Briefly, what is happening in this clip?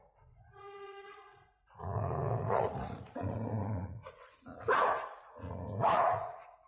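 Two pit bulls play-fighting: deep, rough growling in several bursts, broken by about four sharp barks.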